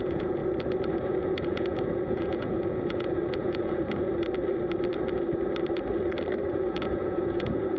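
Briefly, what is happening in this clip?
Steady rush of wind and tyre noise from a camera mounted on a road bike riding at about 38 km/h.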